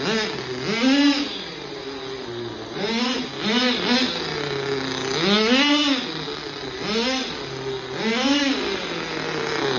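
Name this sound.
RC car engine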